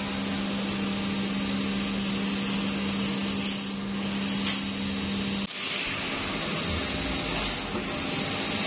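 Sheet-metal laser cutting machine running: a steady hiss with a steady low hum under it. The hum stops suddenly a little past halfway while the hiss carries on.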